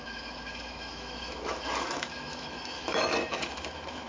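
Aluminium foil crinkling and rustling as it is handled and set up as a windscreen around a small alcohol stove, in short bursts, loudest about three seconds in.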